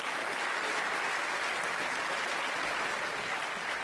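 Audience applause, many hands clapping steadily and evenly.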